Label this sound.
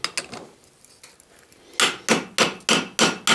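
hammer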